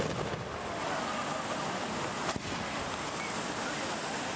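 Several hand-held tube fireworks spraying tall fountains of sparks at once, making a steady loud rushing hiss. Two sharp cracks cut through it, one just after the start and one about two and a half seconds in.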